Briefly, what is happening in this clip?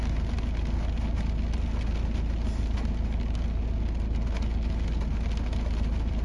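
Heavy rain falling on a van's roof and windscreen, heard from inside the cab as a steady patter over a constant low rumble.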